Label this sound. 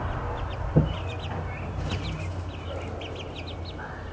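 chick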